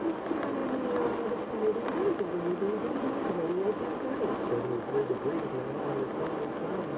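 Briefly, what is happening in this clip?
Muffled talk from a car radio heard inside the cabin over steady road and tyre noise at highway speed.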